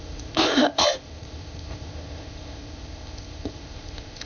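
A woman coughs twice in quick succession about half a second in, a throat-catching cough while eating 3x-spicy Samyang noodles. A steady low electrical hum runs underneath.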